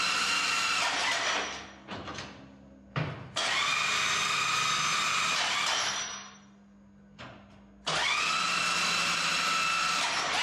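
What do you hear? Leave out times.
Electric lift motor of a Lectro Truck 6512E battery-powered stair climber running in repeated cycles as it climbs a flight of stairs under load.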